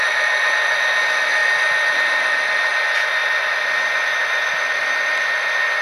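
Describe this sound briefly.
HO-scale model diesel locomotives (an SD60 and an SD40-2) with Tsunami sound decoders playing diesel engine sound through their small speakers as they run: a steady drone with a high whine and no bass.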